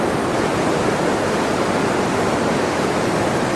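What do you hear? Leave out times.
Fast, high-gradient mountain river rushing over rocky rapids, a steady, even rush of water.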